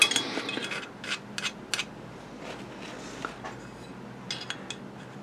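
A screwdriver scraping old, thick grease and crud out of a Singer 201-2 potted motor housing: irregular short scrapes and light clicks, busiest in the first two seconds, then a few more.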